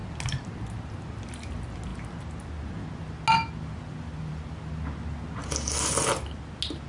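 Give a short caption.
Eating sounds at a table: a metal spoon stirring and scooping stew in a ceramic pot.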